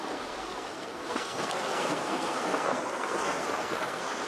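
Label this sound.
ocean waves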